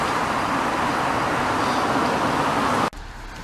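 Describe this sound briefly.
Steady road traffic noise, a continuous rush without distinct events, cut abruptly a few times.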